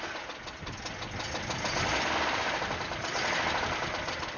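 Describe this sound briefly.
Citroën GSA's air-cooled flat-four engine running, with the revs rising and falling a few times as the throttle is worked by hand at the carburettor. Wind buffets the microphone throughout.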